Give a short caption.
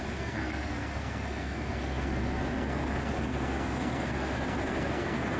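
Crushed limestone gravel sliding and pouring out of the raised body of a Peterbilt tri-axle dump truck, a steady rushing hiss over the diesel engine's low running note.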